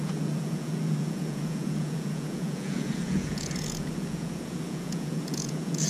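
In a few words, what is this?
fishing reel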